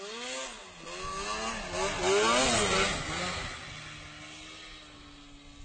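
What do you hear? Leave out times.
Snowmobile engines revving as the sleds pull through deep snow, the pitch rising and falling again and again.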